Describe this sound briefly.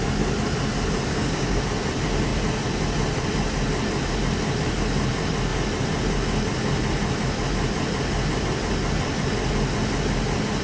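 An engine running steadily with a constant low hum and an even hiss of noise, with no revving or changes in pitch.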